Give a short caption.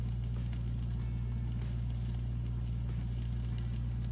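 Red-D-Arc 300D engine-driven welding machine running at a steady engine speed, with the light crackle of a flux-cored welding arc over it.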